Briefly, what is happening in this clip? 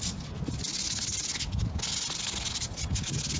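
Hand wet sanding of a carbon fiber shift surround.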